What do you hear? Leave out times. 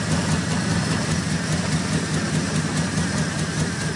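Ford 351 Windsor V8 idling steadily as it warms up from a cold start at −7 °C, with the choke closed.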